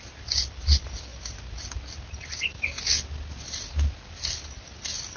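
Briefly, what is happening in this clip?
Soft scratching of a wooden stick being drawn through loose soil to make furrows, with a few faint bird chirps and a couple of dull low thumps.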